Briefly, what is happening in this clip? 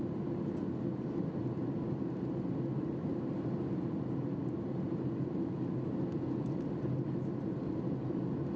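Cabin noise inside a Boeing 737-800 on descent: the steady rush of airflow and its CFM56 engines heard from a window seat over the wing.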